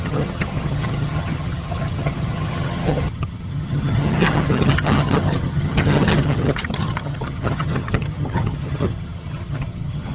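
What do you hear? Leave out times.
Nissan Pathfinder R51's engine running at low revs as the 4x4 crawls over a rocky track, with tyres crunching on stones and many scattered knocks and clatters.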